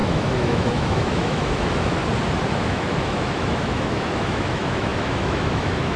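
Steady rushing noise of ocean surf and wind, with no let-up or change.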